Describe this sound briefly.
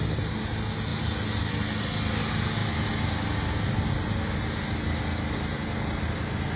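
An engine running steadily at low, even revs.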